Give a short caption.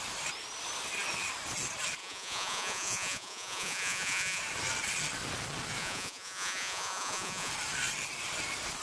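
Angle grinder with a thin cutting disc running and cutting into a scrap copper-tube radiator. Its whine rises and falls in pitch again and again as the disc bites in and eases off, with a few short breaks.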